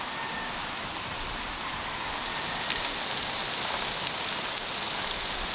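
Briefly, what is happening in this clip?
Sweet potato puffs frying in hot oil in a shallow pan.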